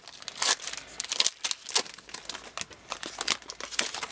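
Foil Pokémon booster pack wrapper crinkling in the hands as it is torn open: a dense, irregular crackle throughout.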